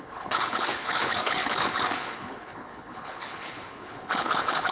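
Airsoft guns firing rapid shots, about six a second: a burst of sharp clicks and pops lasting about a second and a half starting half a second in, and a shorter burst near the end.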